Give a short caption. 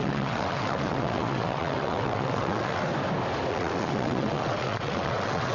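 Steady, loud wind rushing over the microphone on the deck of a sailboat under sail, mixed with the rush of the bow wave along the hull as she moves fast through the water.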